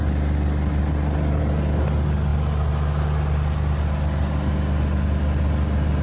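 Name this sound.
airplane engine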